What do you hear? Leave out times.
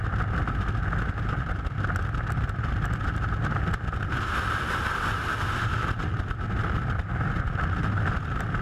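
Freefall wind rushing over a helmet-mounted camera's microphone, a loud, steady roar with a whistling tone above it that swells briefly a few times.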